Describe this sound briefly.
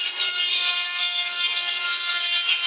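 Turbocharged Proton Perdana running on a chassis dyno, heard as a high whine with several overtones.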